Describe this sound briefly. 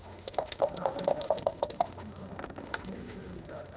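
Backgammon dice rattled in a dice cup.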